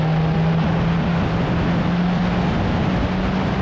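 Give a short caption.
Onboard sound of a Formula 750 racing car's engine under heavy wind noise.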